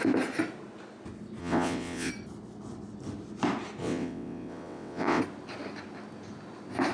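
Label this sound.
knife chopping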